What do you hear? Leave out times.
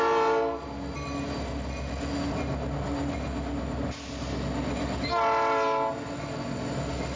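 Union Pacific freight locomotive and train rumbling past with wheel and engine noise.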